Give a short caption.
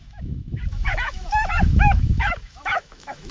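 Podenco hound yelping in a quick series of short, high cries, typical of a hound giving tongue on a rabbit's scent in the scrub.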